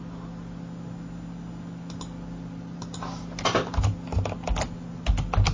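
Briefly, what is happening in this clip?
Computer keyboard typing.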